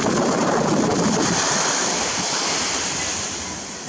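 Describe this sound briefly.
Small waves breaking and washing up the sand.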